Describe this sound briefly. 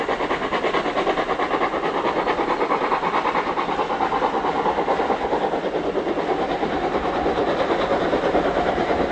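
GWR 57xx-class pannier tank steam locomotive No. 7714 working hard on a steep climb, its exhaust beating steadily.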